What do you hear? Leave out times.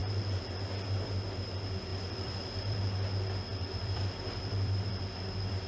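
Train wheels squealing in one long, steady high note over a deep rolling rumble. This is flange squeal, the sign of the wheels grinding round a tight curve of the mountain line.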